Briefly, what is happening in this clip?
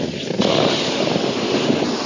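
Boots crunching and scraping over snow on the ice, with many short crackly crunches.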